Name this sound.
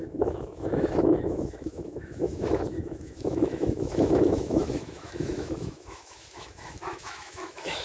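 dog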